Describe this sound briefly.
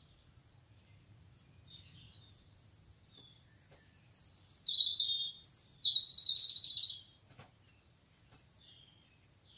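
Common nightingale singing.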